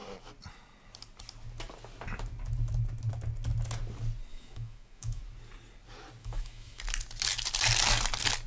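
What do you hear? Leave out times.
Hockey trading cards being handled and stacked.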